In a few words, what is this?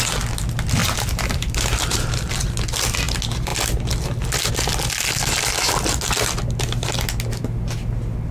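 foil wrapper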